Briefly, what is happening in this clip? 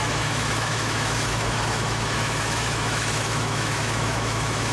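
A fire engine's heavy diesel engine running steadily, with a constant low hum, under an even rushing hiss. The engine is pumping water to the hose streams.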